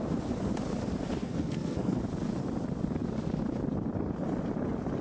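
Wind buffeting the camera's microphone during an open ski-lift ride, a steady low rumbling noise with no letup.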